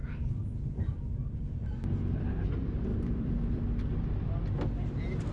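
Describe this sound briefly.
Steady low rumble and hum of an executive-class passenger train heard from inside the carriage as it runs, with faint voices now and then.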